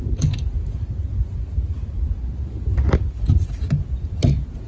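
A few faint, sharp clicks of metal carburetor parts being handled, as the idle stop solenoid and its bracket are worked loose from a Rochester Quadrajet carburetor.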